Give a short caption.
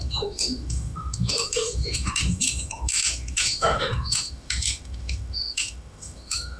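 Blister-pack toy packaging torn open by hand.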